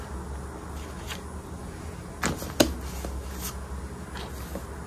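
A sheet of brown paper bag being handled and laid down onto icing-covered gingerbread, with soft paper rustles and a couple of light taps about halfway through, over a low steady hum.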